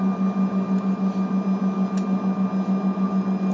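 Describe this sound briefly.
Bombardier CRJ-700's twin rear-mounted turbofans idling, heard inside the cabin: a loud low drone with a steady higher whine. The drone throbs as the two engines run slightly out of step.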